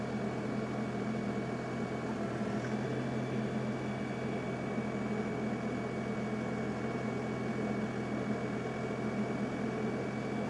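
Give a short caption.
Compact diesel tractor running with its PTO spinning a 3-point post hole digger's 6-inch auger as it bores into the ground.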